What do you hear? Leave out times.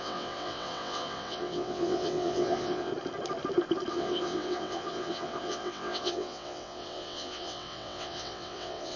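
Scuba diver's regulator breathing heard underwater through the camera housing.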